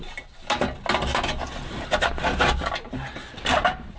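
Loose coins and metal washers clinking and rattling in the 1976 Chevy K10's metal dashboard ashtray as it is handled in its dash opening: a steady run of quick, irregular metallic clicks and scrapes.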